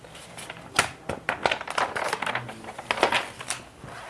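Notebook paper rustling and crinkling as a page is turned over, with several sharp crackles of the sheet.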